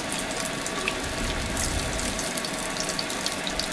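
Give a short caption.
Batter-coated paneer cubes deep-frying in hot oil.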